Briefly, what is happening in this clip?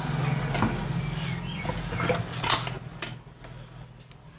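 Handling noise from a small mains transformer and its sheet-metal charger case being turned over and set down on the bench: light ticks.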